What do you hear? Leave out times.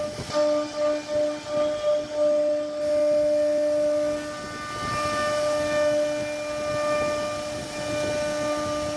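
CNC router spindle whining at a steady pitch, with a hiss, as the bit carves grooves into a wooden panel. The tone breaks off briefly and picks up again a few times.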